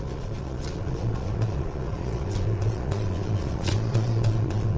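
Dermatograph pencil scribbled back and forth on paper: a soft, repeated scratching of wax lead on paper, wearing one side of the tip flat to sharpen it. A steady low hum runs underneath.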